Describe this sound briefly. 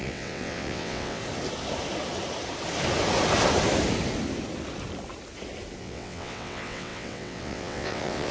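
Small sea waves breaking and washing up a sandy beach.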